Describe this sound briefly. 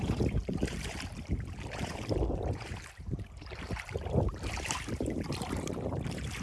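Water splashing and lapping in shallow lake water over stones, with wind buffeting the microphone as a low rumble that swells and fades.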